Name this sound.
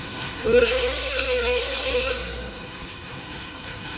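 steam whistle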